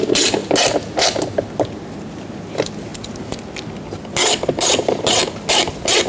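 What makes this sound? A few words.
ratchet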